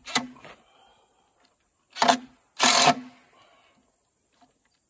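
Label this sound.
cordless drill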